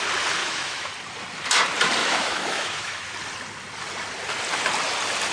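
Waves washing on a pebble shore in the background, with wind on the microphone. About one and a half seconds in comes a sharp click, the piezo igniter of a portable butane camping stove as its knob is turned, and a fainter knock near the end.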